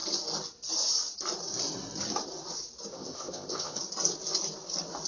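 Jets of milk squirting into a steel milking bucket as a cow is milked by hand, a hissing stream that pulses with each squeeze of the teat.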